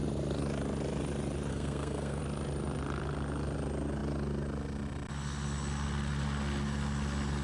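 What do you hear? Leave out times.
Helicopter running close by.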